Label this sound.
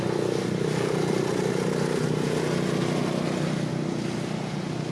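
engine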